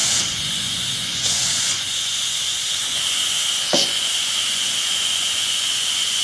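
Instant Pot Duo Plus pressure cooker venting steam through its release valve in a quick release of the pressure: a steady, loud hiss that dips briefly a couple of times early on. A steady high whistling tone joins it about two and a half seconds in, with a single click about three and a half seconds in.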